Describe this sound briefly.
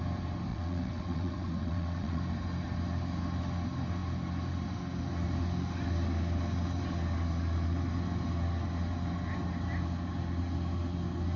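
Kubota DC-93 combine harvester's diesel engine running steadily under load while cutting rice, a low even hum.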